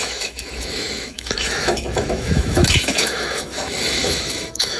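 Light handling clicks and scraping as a water pressure gauge is threaded onto a brass drain valve, with a sharper click about three seconds in and another near the end.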